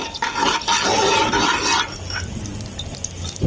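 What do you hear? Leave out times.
Cumin and nigella seeds sizzling in hot oil in a metal frying pan while a spoon stirs them against the pan.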